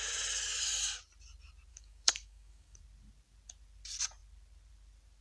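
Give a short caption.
Pages of a paperback comic book being turned by hand.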